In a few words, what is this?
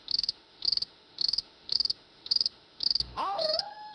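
cricket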